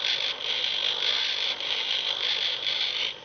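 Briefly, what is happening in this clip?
Small hobby servo motors whirring in stop-and-start stretches as the light tracker turns left, right, up and down to follow a flashlight.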